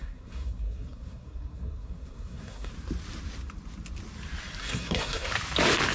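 Camera handling noise with a steady low rumble and faint scattered clicks, then louder rustling of fabric and a little water movement near the end as a hand presses bedding at the edge of the floodwater in the trench.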